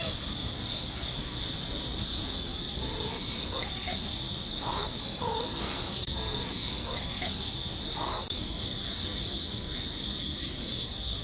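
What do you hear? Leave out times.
A steady, finely pulsing insect chorus.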